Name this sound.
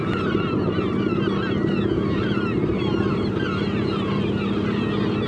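gulls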